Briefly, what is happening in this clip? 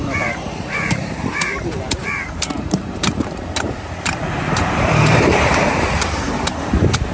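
A knife chopping through fish on a wooden block: irregular sharp knocks, with vehicles passing by.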